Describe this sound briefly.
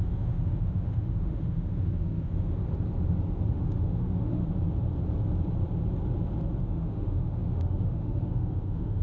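Steady cabin noise of a Toyota Camry driving at high speed across salt flats, heard from inside the car: a low, even rumble of tyres and wind with the engine underneath.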